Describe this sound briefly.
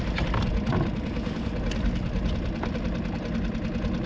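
Boat's outboard motor running steadily at trolling speed, with a few sharp knocks and clicks over it.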